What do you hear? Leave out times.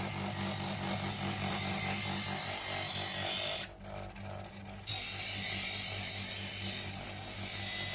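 Chef's Choice 120 EdgeSelect electric knife sharpener running with a steady motor hum while a knife blade is drawn through its stage-three polishing slot, the steel grinding on the spinning diamond-abrasive discs. There are two long pulls, one for each side of the blade.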